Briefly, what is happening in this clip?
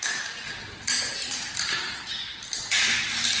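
Sunflower seeds rattling and clicking against a small dish and a plastic tub as they are poured and picked over.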